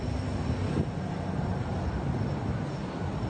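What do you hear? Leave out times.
Steady low rumble of heavy vehicles running.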